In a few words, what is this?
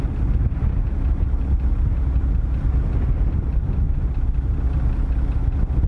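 SUV engine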